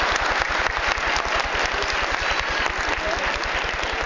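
An audience, largely schoolchildren, applauding: many hands clapping at once in a steady, dense patter.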